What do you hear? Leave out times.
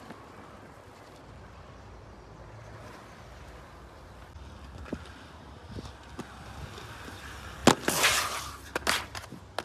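Skate wheels and boards clicking on concrete.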